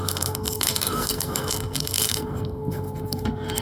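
Wrapper of a 2023 Panini Mosaic football card pack being torn open and crinkled by hand: quick crackling, with a louder tear about two seconds in.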